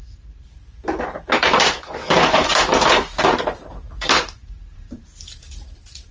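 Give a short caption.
Makeup products and containers being rummaged through and handled.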